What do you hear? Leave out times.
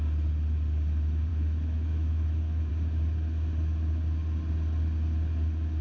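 Light single-engine piston aircraft's engine and propeller running steadily in flight, heard from inside the cabin as a loud, even drone.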